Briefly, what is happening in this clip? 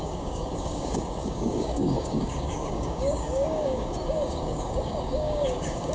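A bird calling.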